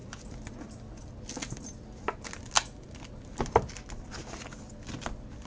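Clear plastic trading-card binder pages and sleeves being handled: a few light clicks and rustles, the sharpest about two and a half and three and a half seconds in.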